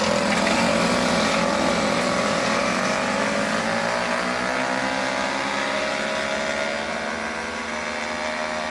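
Several two-stroke mopeds racing away together from a standing start. Their engines are loud at first, then slowly fade as they pull away, with their pitch climbing steadily.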